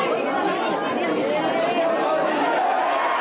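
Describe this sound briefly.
Many voices of football spectators talking and calling out over one another, with no single speaker standing out.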